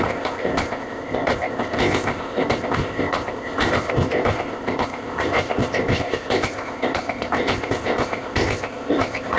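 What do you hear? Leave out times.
Several British Rail Class 20 diesel-electric locomotives running, their English Electric diesel engines making a rough, clattering note with a faint whistle that slowly rises in pitch.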